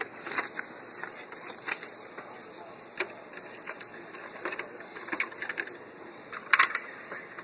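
Paper rustling and crinkling as a folded wiring-chart sheet is handled, then scattered sharp clicks and taps of plastic packaging and a plastic thermostat wall plate being handled, the loudest about six and a half seconds in.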